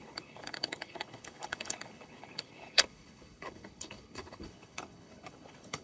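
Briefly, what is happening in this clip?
Scattered light clicks, taps and scrapes of hands handling an old rusty steel foot pump and its rubber hose.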